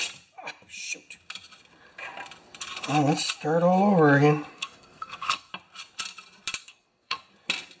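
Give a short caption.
Sharp metallic clicks and clinks of a coiled steel rewind spring being bent and fitted by hand into a plastic recoil starter housing.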